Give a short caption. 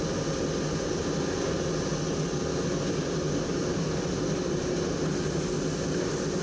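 Steady running noise inside the cab of an SGM Sprinter electric multiple unit travelling at speed: an even low rumble with a few faint steady tones.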